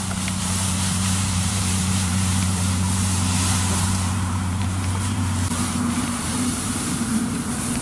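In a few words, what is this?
engine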